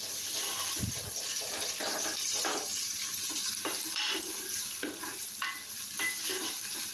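Sliced onions frying and sizzling in an aluminium pressure cooker as they are browned golden, stirred with a wooden spoon that scrapes and knocks against the pot one or two times a second.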